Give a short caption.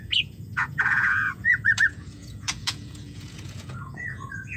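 Female white-rumped shama (murai batu) singing and calling: a run of short, varied whistled and chattering phrases with gaps between them, and sharp clicks scattered through.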